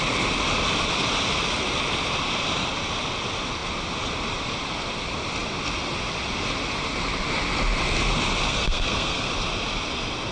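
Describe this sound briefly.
Whitewater river rapids rushing: a steady noise of moving water that swells louder a few times, with a few short low thumps.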